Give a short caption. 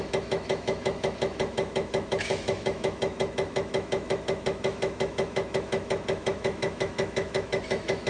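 CAT 387-9433 HEUI injector firing on a CAT900 test bench during a test run.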